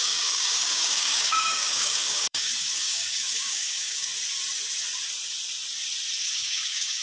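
Hot, oily kadai of fried chicken, potatoes and spices hissing and sizzling as warm water is poured in, a steady hiss of steam. It cuts out for an instant about two seconds in.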